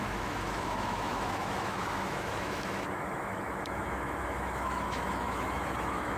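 Steady outdoor background noise: a low rumble and hiss with a faint hum, and no distinct events.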